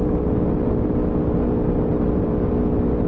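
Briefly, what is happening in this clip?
A 2016 Aprilia RSV4 RF's V4 engine running through an SC-Project CRT full exhaust at steady cruising throttle, with its note creeping slowly higher.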